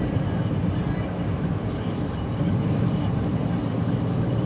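Steady, continuous low rumble of a running vehicle, with no sudden changes.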